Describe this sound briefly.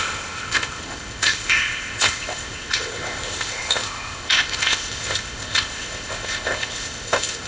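Garden hoe chopping into weedy soil.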